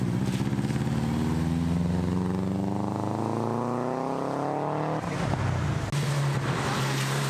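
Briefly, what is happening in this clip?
Car engines accelerating away one after another, each one's pitch climbing as it revs up.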